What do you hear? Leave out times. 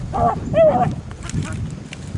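A brace of beagles baying in quick, repeated calls as they trail a rabbit.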